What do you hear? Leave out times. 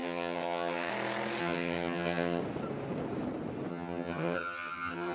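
Classic muscle cars pulling away one after another, their loud engines revving up with rising pitch as each accelerates past.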